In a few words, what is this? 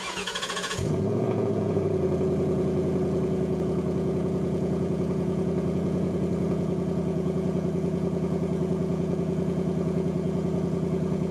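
car engine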